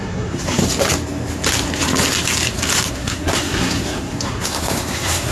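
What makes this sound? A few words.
packing material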